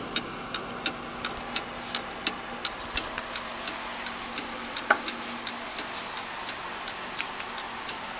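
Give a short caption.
Seth Thomas 89 AL key-wound tambour chime clock movement ticking steadily and evenly as the pendulum escapement runs.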